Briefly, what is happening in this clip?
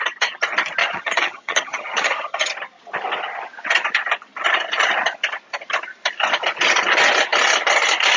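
Close handling noise: the fabric of a backpack rustling and scraping near the microphone, with many small clicks.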